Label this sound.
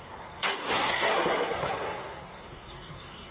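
revolver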